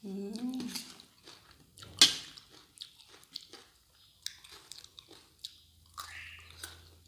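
Close-up mouth sounds of chewing shredded green mango salad: wet chewing with small crunching clicks. A short hummed vocal sound comes right at the start, and a single sharp click, the loudest sound, about two seconds in.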